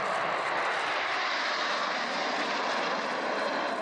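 Jet roar from the Red Arrows' formation of BAE Hawk T1 jets, with their Rolls-Royce Turbomeca Adour turbofans, flying overhead. The roar is steady and loud, and brightens a little in the middle as the formation passes.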